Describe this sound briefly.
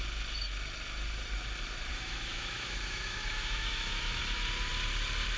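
Go-kart engine heard onboard.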